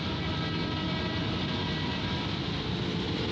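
Low rumble of a PNR Hyundai Rotem diesel multiple unit and street traffic at a level crossing, with a faint steady horn held from just after the start until near the end.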